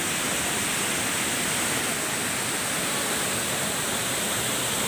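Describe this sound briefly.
Loud, steady rush of water from a waterfall and the fast-flowing stream below it.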